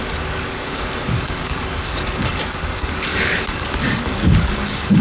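Typing on a laptop keyboard: quiet, irregular key clicks. Near the end come a couple of low thuds, the loudest sounds here.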